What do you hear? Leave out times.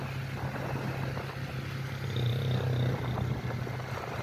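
Motorcycle engine running steadily under way, with wind noise rushing over the phone's microphone.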